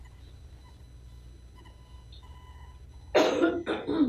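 A person coughing, two loud coughs close together near the end, over a quiet steady room hum.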